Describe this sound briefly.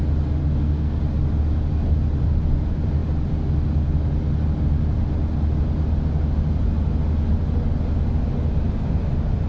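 Steady road noise inside a car cruising at highway speed: a low, continuous rush of tyres, wind and engine hum.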